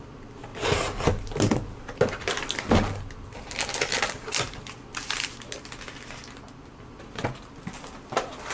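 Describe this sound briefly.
Plastic shrink-wrap and foil trading-card packs crinkling and tearing in repeated bursts as sealed card boxes are opened and their packs pulled out, with short pauses between.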